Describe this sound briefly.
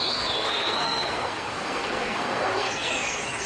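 Outdoor ambience of songbirds.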